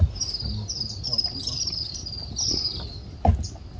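Wild animal calls: a run of short, high, falling chirps, about three a second, that stops about three seconds in. Two dull knocks sound over it, one just after the start and one near the end.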